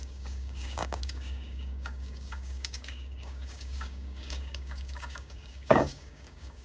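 Hand-turned helicoil tap cutting new threads into a stripped bolt hole in an aluminum T5 transmission case: faint scraping and clicking of the tap and gloved hands over a steady low hum. A short louder knock about five and a half seconds in.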